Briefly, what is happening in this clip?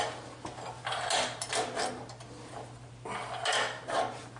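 Irregular metal clinks, knocks and rattles as a steel file is handled and clamped into the vise of an abrasive chop saw, with the saw not running.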